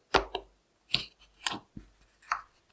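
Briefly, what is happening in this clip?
Fingers poking and squeezing clear slime in a tub, making a run of about eight short, sharp clicks.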